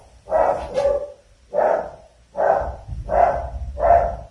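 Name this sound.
dog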